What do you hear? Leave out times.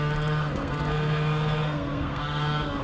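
Two-stroke Honda Dio scooter engine running under way.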